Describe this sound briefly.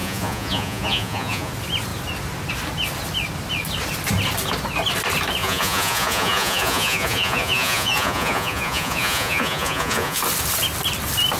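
Hen clucking as she steps into a straw-lined nest basket and settles onto her eggs, with scattered rustles and clicks from the straw and basket as she moves.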